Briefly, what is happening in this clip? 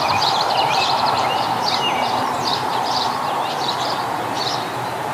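Many short bird chirps and calls keep coming and going over a steady wash of outdoor ambient noise.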